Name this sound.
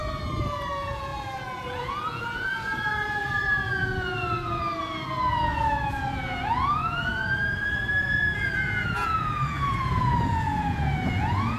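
fire engine siren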